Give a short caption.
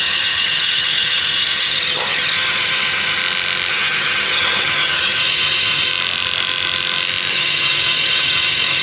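Heiniger cordless dog clipper running steadily as it trims fur on the dog's paw.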